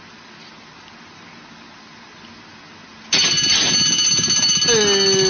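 Racetrack starting-gate bell ringing loudly and steadily, starting abruptly about three seconds in as the gates open. Near the end a long, held pitched tone joins it.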